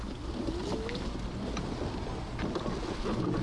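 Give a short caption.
Mini Crosser off-road mobility scooter driving through sticky mud. Its electric drive whine rises and falls in pitch as the speed changes, over the wet sound of the tyres in the mud and frequent knocks from the bumpy track.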